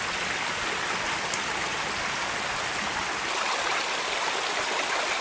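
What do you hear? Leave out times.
Shallow forest brook trickling and burbling over stones, a steady rushing hiss of water; its tone shifts abruptly several times.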